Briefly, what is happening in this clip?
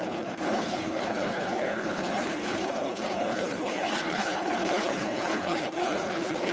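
Several dirt-track racing motorcycles running together, a steady loud engine drone with no breaks.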